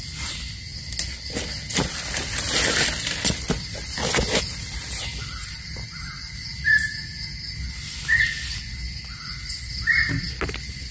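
Forest ambience: a steady high insect drone, with a bird giving a short call several times in the second half. A few sharp clicks and scrapes come from a knife digging mushrooms out of the soil and leaf litter.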